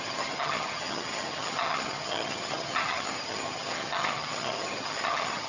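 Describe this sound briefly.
Large reciprocating steam engine of the tug ST Cervia running steadily: a regular, repeating clank of the moving parts over a steady hiss of steam.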